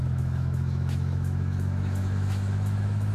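1986 Buick Grand National's 3.8-litre turbocharged V6 cruising at a steady speed, heard from inside the cabin as a steady low exhaust drone.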